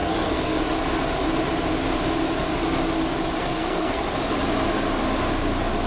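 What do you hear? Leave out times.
Steady air noise of a paint spray booth's ventilation running, with the hiss of a compressed-air spray gun spraying paint.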